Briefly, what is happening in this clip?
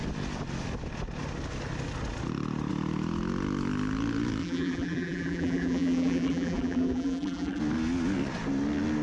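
Onboard sound of a 300 cc two-stroke enduro motorcycle being ridden hard: the engine revs climb and drop back over and over as the throttle is opened and closed through the corners.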